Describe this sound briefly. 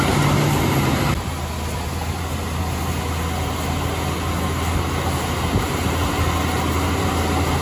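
Bulldozer diesel engine running steadily with heavy machinery noise.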